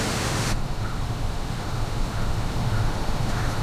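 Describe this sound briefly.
Outdoor woodland ambience.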